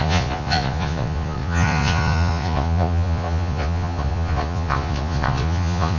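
Light, irregular metallic clicks and taps of hand tools working on the engine of a 1973 VW Super Beetle, with a short scraping rattle about one and a half seconds in, over a steady low hum.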